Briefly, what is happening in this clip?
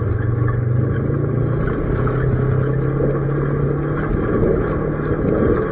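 A vehicle's engine running as it drives along a rough dirt road, its note rising and falling with the throttle.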